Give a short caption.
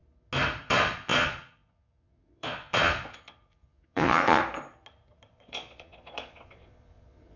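Hammer blows on a seal driver, tapping a new front seal into a T5 transmission's front bearing retainer: about ten ringing metallic strikes in short groups of four, three, two and one.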